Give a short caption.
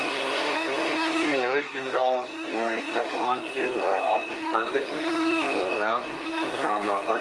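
Proscenic M7 Pro laser robot vacuum running across a rug: a steady motor and suction hum held at one fixed pitch.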